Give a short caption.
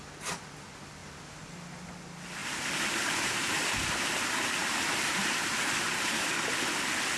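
A trowel scraping wet clay plaster a few times.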